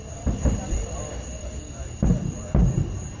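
Aerial firework shells bursting: a pair of booms close together just under half a second in, then two louder booms about half a second apart near two and two and a half seconds in, each trailing off into echo.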